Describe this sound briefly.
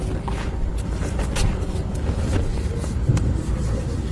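Dry cement chunks crumbling, with a few scattered sharp cracks, over a steady low rumble.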